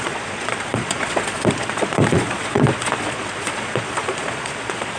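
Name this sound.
taps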